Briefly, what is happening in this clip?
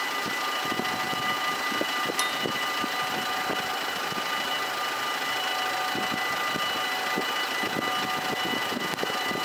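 Dutch automatic level-crossing (AHOB) warning bells ringing continuously while the barriers are down, warning that a train is approaching.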